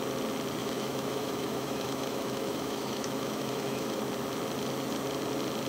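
Steady background hiss with a low, even electrical-sounding hum and no distinct event; a single faint tick about two and a half seconds in.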